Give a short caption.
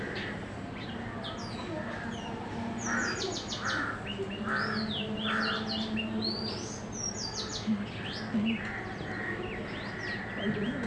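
Many birds chirping and calling over one another: quick chirps and sweeping whistles.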